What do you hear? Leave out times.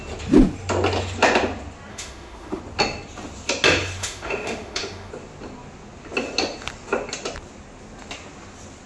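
Two wrenches clicking and knocking on a split AC's half-inch copper refrigerant pipe flare joint as its flare nut is tightened, with three heavier knocks and two short metallic pings.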